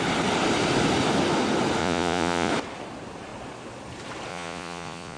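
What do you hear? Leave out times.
Ocean surf washing up on a sandy beach: a steady rush of breaking waves and foam.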